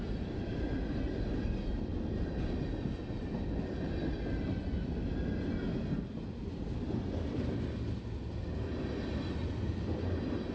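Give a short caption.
Freight cars of a CN freight train rolling past right beside the rails: a steady, loud rumble and clatter of steel wheels on track, with a faint high wheel squeal wavering over it.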